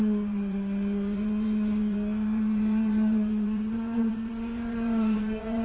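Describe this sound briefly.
A loud, steady motor drone with a clear hum whose pitch wavers slightly up and down. A few faint, short, high chirps sound over it.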